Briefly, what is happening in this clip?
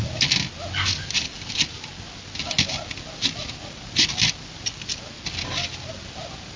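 Small plastic building bricks clicking and tapping as pieces are handled and pressed together, in scattered irregular clicks.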